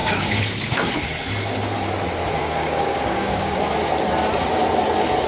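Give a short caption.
Shower running: water spraying from the showerhead onto a tiled wall, a steady hiss.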